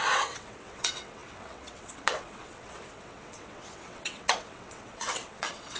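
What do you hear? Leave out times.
Metal spoons and a ladle scraping and clinking against cooking pots and metal serving plates as rice and stew are dished out, in scattered short strokes with quiet gaps between.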